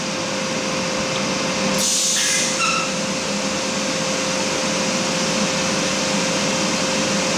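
Eastwood Elite 200 AC/DC TIG welder's arc running on the bow roller, a steady hiss with a constant whine underneath. A brief sharper hiss comes about two seconds in.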